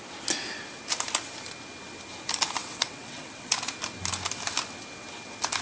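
Plastic 3x3x3 Rubik's cube being turned by hand: quick clicking and rattling of the layers in about six short bursts, the turns of an eight-move corner piece series.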